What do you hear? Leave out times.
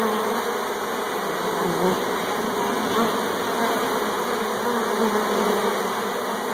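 Many honey bees buzzing in flight around an opened hive with exposed comb: a steady, wavering hum that swells briefly a few times.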